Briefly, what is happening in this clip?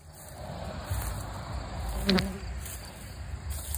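Bumblebees buzzing as they leave a tipped plastic bin and fly off.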